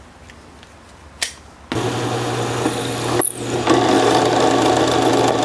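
Drill press starts about one and a half seconds in and runs steadily, drilling a small set-screw hole into an oak block, with one brief break partway through. Before it, quiet handling and a single click.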